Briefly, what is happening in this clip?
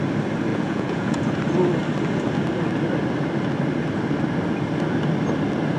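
Steady cabin noise inside a Boeing 777-200 on approach with flaps extended: an even rumble of engines and airflow through the fuselage, with faint steady tones above it.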